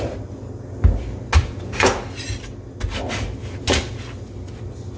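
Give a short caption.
Large kitchen knife chopping through pumpkin and knocking on a wooden cutting board: about six sharp knocks at uneven intervals.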